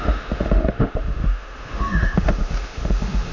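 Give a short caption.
River water rushing and splashing around an inflatable raft, with irregular sharp splashes, a heavy rumble of wind on the microphone and a few brief shouts from the rafters.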